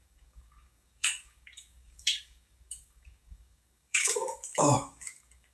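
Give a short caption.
Mouth noises of a person chewing sour gummy candy: scattered short wet smacks and clicks.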